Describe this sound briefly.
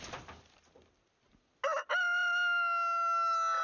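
Rooster crowing.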